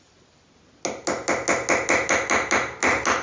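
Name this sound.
metal tapping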